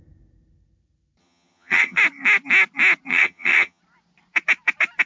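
Duck quacking: a series of seven quacks, about three a second, then after a short pause a quick run of six shorter quacks.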